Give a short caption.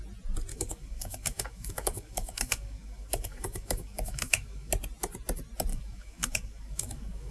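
Typing on a computer keyboard.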